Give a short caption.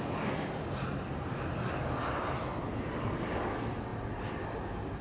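Twin-engine jet airliner taking off, its jet engines at takeoff thrust.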